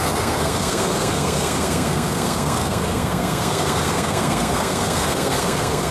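Steady seaside ambience: wind on the microphone and small waves washing at the shore, with a faint low steady hum underneath.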